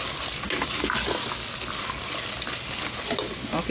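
A wooden spoon stirs a sautéed filling of diced canned beef, corn and peas in a stainless steel pot, over a light steady sizzle. The spoon knocks against the pot a few times.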